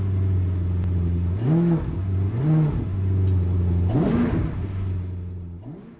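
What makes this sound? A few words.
car engine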